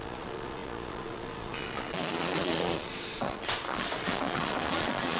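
A crisp packet crinkling and rustling: a loud burst of crinkling about one and a half seconds in, then rapid crackles until the end.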